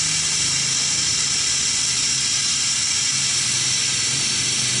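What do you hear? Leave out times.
Air-powered suction pump hissing steadily as it draws spent carbon-cleaning fluid out of the engine's cylinders through a tube into a clear catch canister, with a low steady hum underneath.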